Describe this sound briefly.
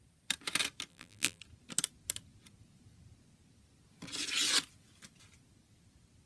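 Plastic CD jewel case being handled and opened: scattered sharp clicks and snaps of the hinged case.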